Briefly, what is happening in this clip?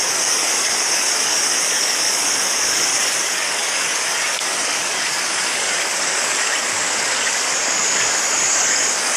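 Steady rush of falling water from a waterfall, with a high insect drone on top that shifts pitch a few times.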